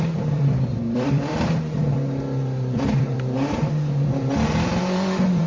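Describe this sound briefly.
Maruti Gypsy 4x4's engine revved hard again and again, pitch climbing and dropping several times, as it works to climb a loose dirt slope with its wheels spinning.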